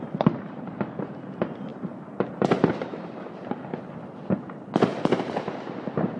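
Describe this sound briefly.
Many amateur fireworks going off at once: an unbroken crackle of firecrackers and small bangs.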